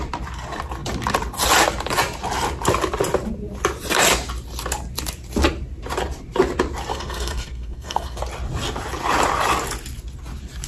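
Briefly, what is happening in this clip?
Candy cane packaging being opened and handled: a cardboard box torn and pulled apart and the candy canes' plastic wrappers crinkling, with scattered sharp clicks and taps.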